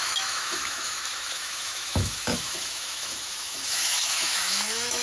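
Raw chicken gizzards and livers sizzling as they go into hot mustard oil in a wok and are stirred with a metal spatula. There are two loud knocks a quarter-second apart about two seconds in, and the sizzle swells louder near the end.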